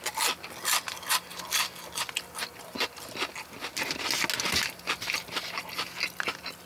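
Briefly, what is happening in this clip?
Close-miked chewing of fried food with the mouth working.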